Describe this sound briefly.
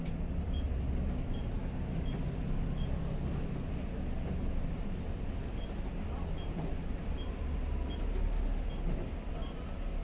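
City bus running on a wet road, heard from inside: a steady low engine and road rumble.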